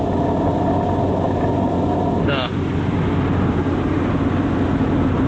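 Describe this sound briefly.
Steady road and engine noise inside the cabin of a 1998 Honda Civic hatchback at highway speed.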